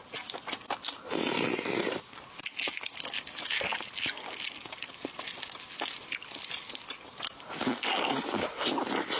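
Wet squelching and small crackles from gloved fingers squeezing and peeling a sauce-soaked five-spice braised egg, with two louder noisy stretches, then eating sounds as the egg goes into the mouth near the end.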